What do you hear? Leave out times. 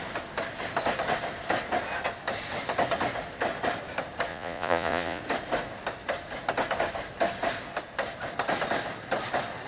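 Freight train wagons rolling past close by: a continuous noise of steel wheels on rail, with many rapid clicks and clacks as the wheels cross rail joints.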